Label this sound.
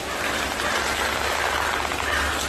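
rustling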